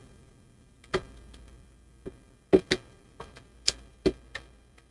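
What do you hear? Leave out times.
Spring-loaded Kelvin test clips being opened and clamped onto the terminals of a large electrolytic capacitor: about a dozen irregular sharp clicks and snaps of clip jaws on metal.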